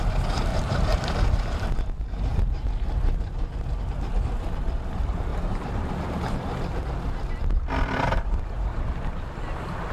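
Boat engines, an outboard and a personal watercraft, idling low and steady as they manoeuvre slowly, with wind buffeting the microphone.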